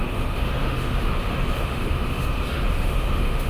At the station platform, The train arrives and departs
Zhongli District, 健行路地下道, 7 February, 17:39